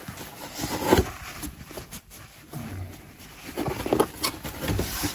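An electrical power cable being fed and pulled through the gaps around an ATV's plastic body panels and fuel tank: irregular rustling and scraping with scattered light clicks and knocks, one sharper knock after about a second.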